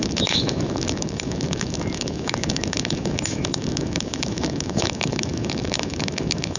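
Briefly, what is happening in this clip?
Log fire crackling in a fireplace.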